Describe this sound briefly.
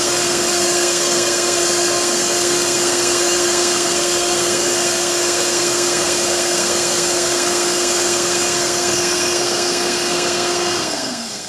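Combination belt-and-disc sander running steadily while the transom's top edge is rounded over.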